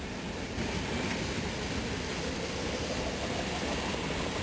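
Freight train of boxcars passing along the riverbank: the steady rolling noise of its wagons on the rails.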